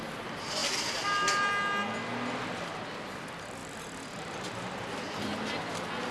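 Street traffic with heavy vehicles driving off, and one short steady horn toot of under a second about one and a half seconds in.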